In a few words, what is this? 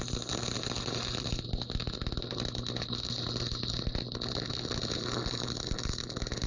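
welding arc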